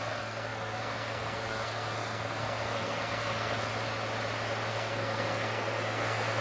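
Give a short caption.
Large four-wheel-drive farm tractor's diesel engine running steadily under load as it pulls a laser plane scraper through dry soil, a constant low drone with a broad rushing noise.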